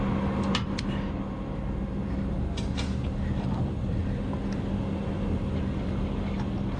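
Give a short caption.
Heavy truck diesel engine idling with a steady hum, and a few sharp metallic clanks from the trailer deck and winch gear.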